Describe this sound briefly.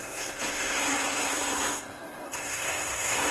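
Wood lathe running.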